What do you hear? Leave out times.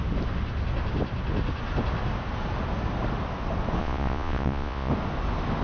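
Wind buffeting the microphone of a camera riding along on a moving bicycle: a steady low rumble.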